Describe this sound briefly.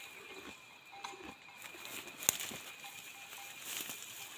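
Cattle calling.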